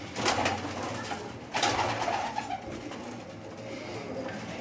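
Many domestic pigeons cooing inside a small loft, with a few sudden sharp noises about half a second in and again near two seconds in.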